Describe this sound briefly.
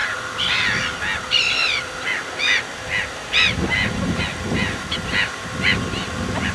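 Whooper swans calling.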